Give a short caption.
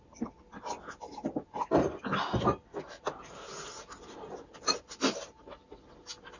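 Close-up eating sounds of two people having noodle soup and drinks: slurps, chewing and breaths, mixed with many short clicks of spoons and forks against glass bowls.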